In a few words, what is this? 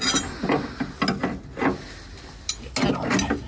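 spray can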